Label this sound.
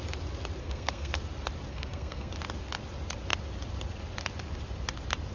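rain on tarp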